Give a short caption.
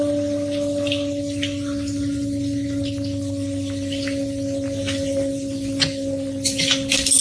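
A steady low droning hum with a higher overtone, sinking very slightly in pitch.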